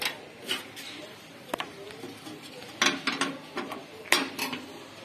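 A dozen or so irregular clicks, knocks and metallic clatter as parts and wiring are handled inside the sheet-metal chassis of an opened microwave oven, loudest a little past the middle.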